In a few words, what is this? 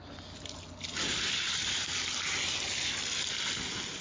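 water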